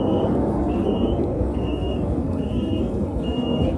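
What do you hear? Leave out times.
Jet roar from a Blue Angels jet fading away after a pass.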